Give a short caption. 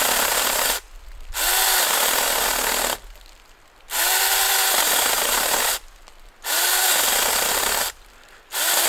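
Small battery-powered chainsaw cutting through a 3.5 to 4 inch hardwood log in short bursts.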